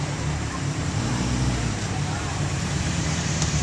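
Ferrari sports car engines running at low speed as the cars roll by, a steady low rumble.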